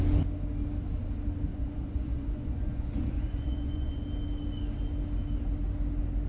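Steady low rumble and constant hum of a container ship's machinery while under way, a little quieter after about a second; a faint high whine sounds for a couple of seconds about three seconds in.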